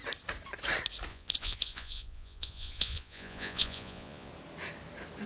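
Irregular clicks and rustling over a low rumble, giving way about three seconds in to quieter, even room tone.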